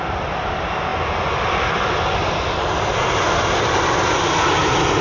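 Airbus A380's jet engines on short final approach, growing steadily louder as the airliner comes in low, with a steady whine running through the noise and a second, higher whine rising near the end.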